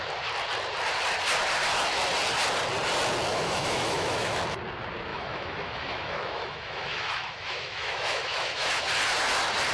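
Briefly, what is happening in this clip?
Loud jet engine noise from an F-35 Lightning II's single Pratt & Whitney F135 turbofan, in several clips joined by abrupt cuts, each segment a dense, steady rush of noise.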